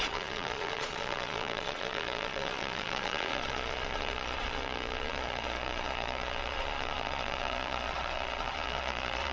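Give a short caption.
40 hp Mercury two-stroke outboard motor running steadily at idle just after starting, its lower unit in a barrel of water, the engine note shifting slightly a few times.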